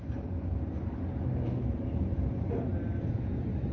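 Steady low background rumble of a room, with faint, indistinct voices.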